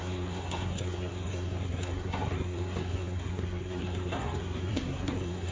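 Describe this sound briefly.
Fishing boat's engine running at a steady low drone, with irregular knocks and clatter over it.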